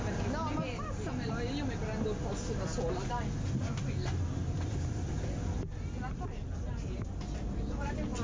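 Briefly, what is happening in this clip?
Passengers talking and moving about inside a crowded high-speed train coach standing at a platform, over a steady low hum.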